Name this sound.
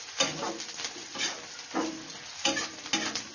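frying pan stirring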